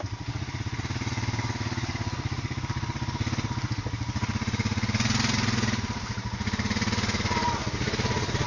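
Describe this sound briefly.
Quad ATV engine running at low speed as it crawls through a muddy creek-bed trail, swelling louder a few times.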